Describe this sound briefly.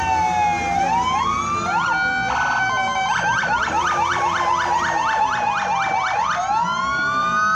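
Several emergency-vehicle sirens sounding at once: slow rising-and-falling wails overlapping with stretches of fast yelping.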